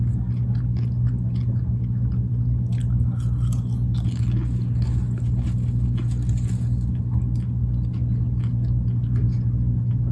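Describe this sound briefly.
Popcorn being chewed and crunched.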